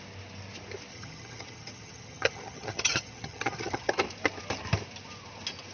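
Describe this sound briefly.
Scattered light clicks and clinks of food preparation at a stainless-steel counter: a spoon scooping seasonings from plastic tubs.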